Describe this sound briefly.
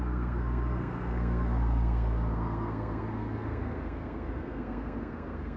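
Road traffic going past, cars swelling and fading one after another over a steady outdoor noise with a low rumble.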